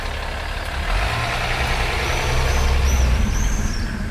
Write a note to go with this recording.
Ambience of the village, people chatting, car passing, birds. (Binaural: Dpa4060 into Shure FP24 into Sony PCM-D100)